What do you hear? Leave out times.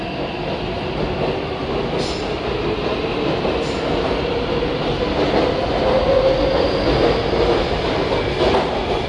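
Taipei Metro C381 train with modified inverter software departing the station, its traction motors whining in several tones and its wheels running on the rails.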